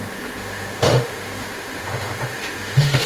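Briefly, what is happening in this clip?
Chili sauce sizzling in a wok while a wooden spatula stirs it, with scrapes and light knocks against the pan.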